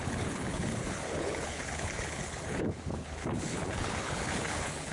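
Skis sliding over groomed snow with wind rushing on the microphone, a steady hiss broken by a brief dip and two short scrapes about three seconds in.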